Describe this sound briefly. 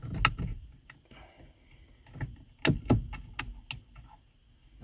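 Hands working a trailer brake controller module and its wiring-harness connector into a truck's dash opening: scattered sharp clicks, taps and rattles of plastic and metal, with low handling thumps, until the connector is plugged in.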